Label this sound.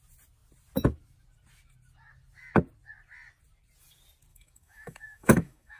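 shotgun parts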